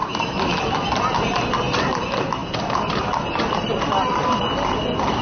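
Hooves of a horse pulling a carriage, clip-clopping in a quick, uneven run of sharp knocks, with voices in the background.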